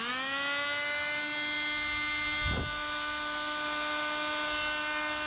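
Wesco oscillating multi-tool switched on, its motor spinning up within half a second to a steady whine with many overtones, running without load at one speed.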